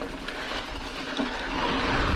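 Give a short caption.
Mountain bike riding a dirt trail: wind buffeting the microphone and tyre rumble, with scattered light rattles from the bike.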